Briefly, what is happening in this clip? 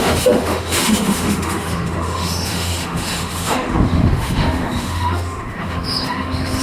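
Excavator and dump truck diesel engines running with a steady low hum, with several loud clanks and scrapes as rock is loaded into a truck bed.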